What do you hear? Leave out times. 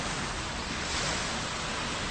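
Ocean waves washing onto a sand beach.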